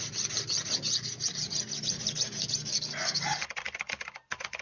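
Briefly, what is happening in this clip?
A blade being sharpened by hand.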